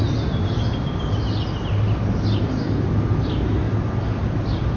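Steady low rumble of road traffic, with small birds chirping in short high calls repeating about once a second. A thin high tone glides slowly down over the first two seconds.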